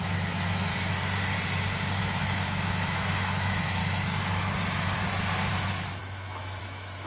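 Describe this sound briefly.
Fendt 718 Vario tractor's six-cylinder diesel engine running steadily under load while pulling a front-mounted rotary cultivator and an eight-furrow plough through the soil, with a steady high whine over the engine.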